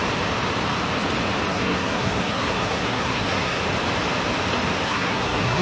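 Steady heavy rain, an even unbroken hiss.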